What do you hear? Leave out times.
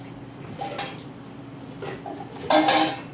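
A few short clinks and clatters of hard objects.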